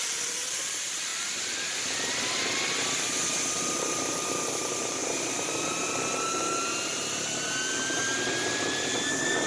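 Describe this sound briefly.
Pressure-washer spray hissing against a plastic lawnmower wheel and spinning it up.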